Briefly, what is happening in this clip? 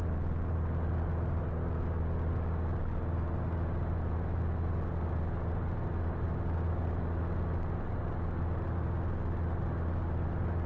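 Piston engine and propeller of a high-wing light aircraft, a loud steady drone heard inside the cabin, holding one even pitch in steady flight.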